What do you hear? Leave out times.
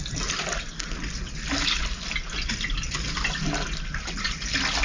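Irregular trickling and dripping of liquid, with many small scattered clicks and splashes.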